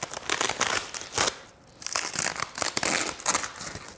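Thin plastic bag crinkling and rustling as hands pull it open around a monitor stand upright, in a run of crackling bursts with a brief pause about halfway through.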